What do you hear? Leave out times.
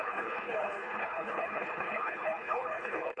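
Drake R8 communications receiver's speaker giving steady shortwave static confined to a narrow voice band, the open channel between transmissions, with weak, unreadable voice traces in the noise at times.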